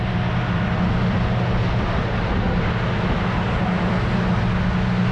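Boat taxi's engine running steadily under way, a constant low hum, with a steady rush of wind and water over it.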